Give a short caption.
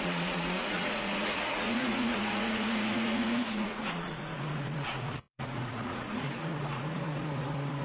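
Turbocharged 2.0-litre four-cylinder engine of a 1994 Mitsubishi Eclipse GST race car, heard from inside the stripped cabin at racing speed. It revs up and falls back again and again as the car accelerates and shifts, over a steady rush of road and wind noise.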